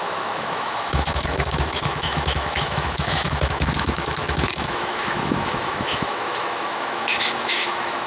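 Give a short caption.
Computer-keyboard typing.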